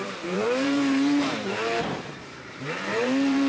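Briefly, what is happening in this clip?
Polaris Axys RMK snowmobile's two-stroke engine under hard acceleration on a hillclimb.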